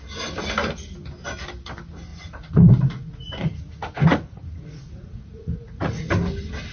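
A single heavy, low thump about two and a half seconds in, from a person stepping up onto a hollow wooden display crate. Light clicks and knocks come around it, from clothes on hangers being handled on a wall display.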